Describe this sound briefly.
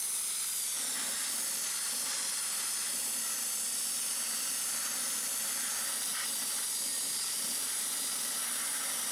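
Gasoline pressure washer's engine and pump running steadily while a 3/8 inch wet sandblasting nozzle sprays a high-pressure stream of water and sand against a rusty brake drum, a loud steady hiss over an engine hum.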